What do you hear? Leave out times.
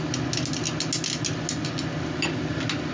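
Light clinks and taps of a metal spoon and small ceramic dishes against a ceramic mixing bowl, scattered and irregular.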